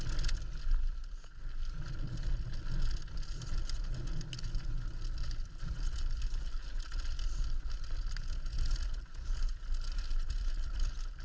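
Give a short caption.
Mountain bike riding fast downhill, heard from a GoPro on the rider: heavy wind rumble on the microphone, a steady hiss and frequent rattling clatter.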